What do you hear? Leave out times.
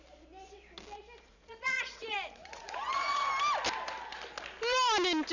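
Stage actors' voices calling out, growing louder, peaking in a very loud drawn-out cry with a wavering pitch that stops abruptly, with a little clapping along the way.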